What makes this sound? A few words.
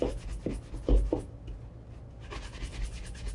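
shoe brush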